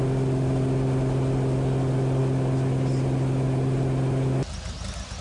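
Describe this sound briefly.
Cessna 185 floatplane's Continental IO-550 engine and MT propeller running at high power during a step taxi, heard in the cabin as a loud, steady drone.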